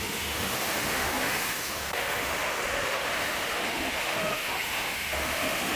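Pressure-washer lances spraying water against a truck cab's steps and wheel: a steady hiss of spray.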